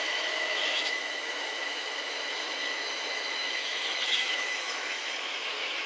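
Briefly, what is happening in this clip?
Southern Class 377 electric multiple unit running through the station at speed: steady wheel-on-rail noise with a high whine and a few sharp clicks as the wheels cross rail joints.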